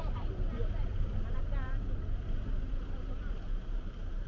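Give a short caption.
Busy street ambience with a steady low traffic rumble and background voices. A vehicle horn honks briefly.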